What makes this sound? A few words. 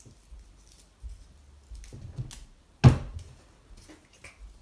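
thump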